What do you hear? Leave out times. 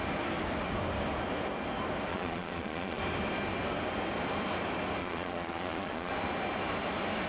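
Jet airliner engines running, loud and steady: a dense rushing noise with a few thin steady whines on top.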